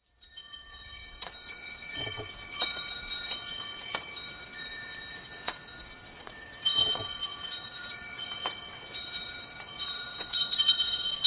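Wind chimes ringing, struck at irregular moments so that many high, lingering tones overlap, starting just under half a second in.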